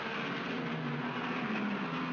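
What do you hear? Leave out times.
Racing car engines running at high revs, the engine note shifting up and down in pitch as the cars pass, over a hissy old newsreel soundtrack.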